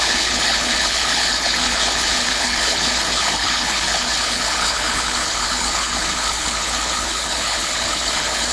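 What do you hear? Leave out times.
Vibratory bowl feeder running, loaded with wooden clothespin parts: a steady, dense rattling hiss of the wooden pieces shaking along the bowl, over a low electrical hum.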